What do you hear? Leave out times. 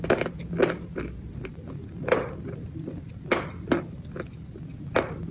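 Close-miked wet mouth sounds.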